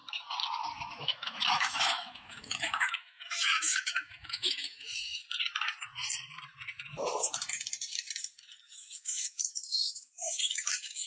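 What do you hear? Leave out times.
Close-up eating sounds: chewing and slurping noodles, made up of irregular short, soft smacks and clicks.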